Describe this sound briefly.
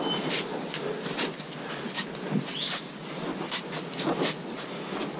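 Hikers' footsteps on a muddy trail with rustling of clothing and brushing plants: irregular soft steps and rustles over a steady buzz of forest insects.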